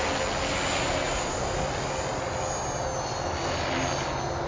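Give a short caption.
450-size electric RC helicopter in flight: a high whine from its motor and gears that wavers up and down in pitch as the headspeed changes, over the whirr of the rotor blades.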